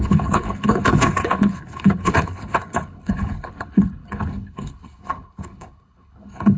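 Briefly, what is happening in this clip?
Plastic fuel pump module clicking and knocking against the tank opening as it is worked in by hand, its float-arm sending unit and strainer sock being fed down into the fuel tank.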